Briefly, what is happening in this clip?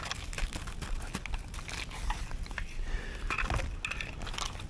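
Handling noises of a pike being hung on a hand-held scale.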